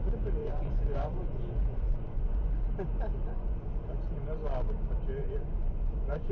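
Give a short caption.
Road and engine noise of a car at highway speed, heard inside the cabin as a steady low rumble.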